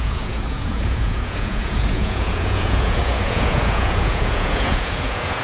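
Traffic on a wet street: a passing vehicle's tyre hiss swells and fades over a few seconds, over a low wind rumble on the microphone.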